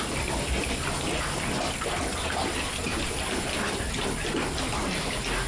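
A group of newly weaned piglets eating at a trough: a steady scatter of small clicks of chewing and slurping, with the odd brief low grunt.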